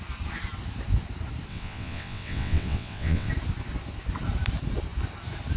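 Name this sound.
goose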